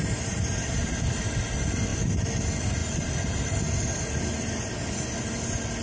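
Burner of a vintage Coleman 425E camp stove running on diesel: a ragged, fluttering low rumble over a steady hiss, swelling about two seconds in and again near the end. It is burning with an unstable yellow flame because the generator cannot get hot enough to vaporize the diesel.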